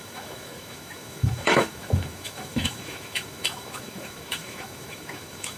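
A drinking glass set down on a glass tabletop with one sharp clink about one and a half seconds in, amid scattered soft clicks of eating: a hand mixing rice on a steel plate and mouth sounds.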